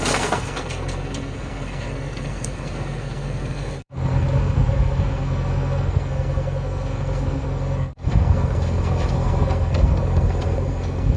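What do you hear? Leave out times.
Diesel engines of a JCB 3DX backhoe loader and farm tractors running steadily.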